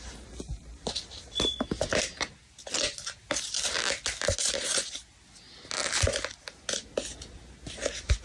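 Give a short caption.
A hard, dry block being snapped into chunks and crunched close to the microphone: a string of sharp, crisp cracks scattered throughout, some in quick clusters.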